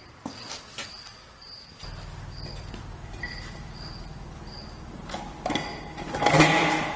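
A cricket chirps steadily, a short high chirp about every two-thirds of a second. Near the end a wheeled transmission jack is rolled across a concrete floor, its casters and frame rattling and knocking.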